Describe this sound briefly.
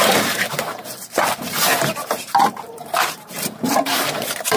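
Wet concrete being spread and worked by hand over a reinforced roof slab: irregular scraping strokes of a trowel and feet in the mix.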